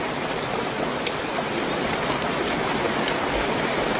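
Fast mountain river rushing over rocks: a steady wash of water noise, with a small click about a second in.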